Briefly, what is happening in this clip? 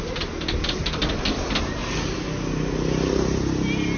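Street traffic.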